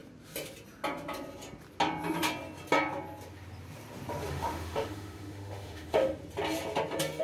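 Metal tools and parts clanking against each other: a series of sharp knocks that each ring briefly, with a low hum through the middle.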